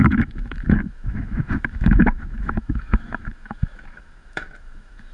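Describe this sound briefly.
Irregular knocks, bumps and rustling as a wetsuited diver shifts about on the dock edge with the camera on him.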